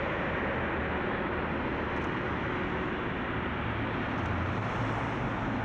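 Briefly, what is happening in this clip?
Boeing 777F freighter's twin GE90 turbofans running at taxi power as it rolls past: a steady jet rumble and hiss that swells to its loudest.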